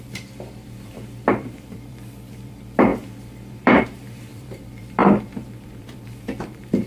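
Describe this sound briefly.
Wooden rolling pin knocking and rolling on a countertop as flour-tortilla dough is rolled out: about ten sharp, irregular knocks.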